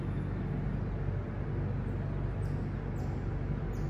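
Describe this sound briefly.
A steady low mechanical hum.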